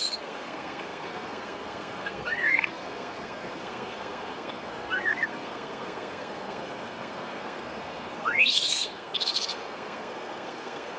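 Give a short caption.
Baby macaque crying for its mother.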